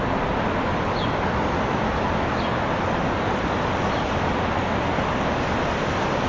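Large motor yacht cruising slowly, a steady rumble of its engines mixed with water moving along the hull.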